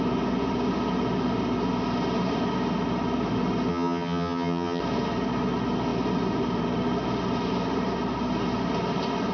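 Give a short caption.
Truck-mounted Tarrant leaf vacuum unit running with a steady, even drone, heard through window glass.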